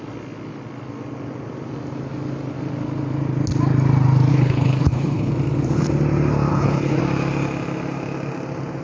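Muddy floodwater rushing and churning past a concrete wall, with a steady engine hum over it that grows to its loudest about halfway through and then fades.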